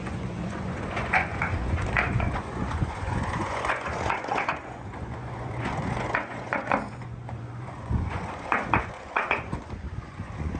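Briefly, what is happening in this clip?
Small balls rolling one after another down a long clear pipe, a steady rumble broken by frequent sharp clacks as they knock along its walls.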